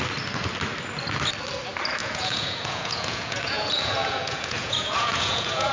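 Several basketballs being dribbled on a hardwood gym floor: a fast, irregular patter of bounces.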